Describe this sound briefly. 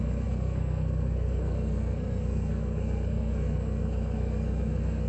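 SKG940A crawler drilling rig's engine running steadily at idle, an even low hum.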